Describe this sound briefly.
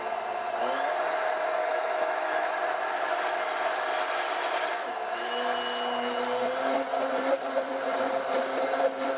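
Handheld immersion blender running continuously, puréeing curry sauce in a stainless steel pot.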